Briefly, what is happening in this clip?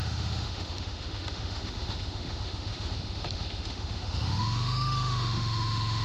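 Motorcycle engine running steadily under way.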